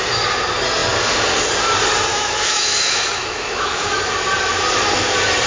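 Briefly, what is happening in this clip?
MST RRX-D rear-wheel-drive electric RC drift car running on the track, its motor whining at a pitch that rises and falls with the throttle.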